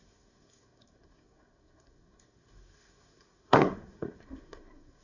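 A ceramic plate set down on a countertop: one sharp clack with a short ring about three and a half seconds in, then a few lighter knocks.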